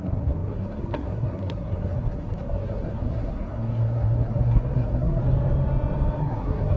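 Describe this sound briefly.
APtrikes125 mini jeep driving along, its drive note getting louder and rising in pitch as it picks up speed, heard from the open driver's seat.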